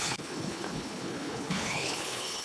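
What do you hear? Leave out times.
Thickness planer running with a loud, steady hiss as a wooden board feeds through its cutter head.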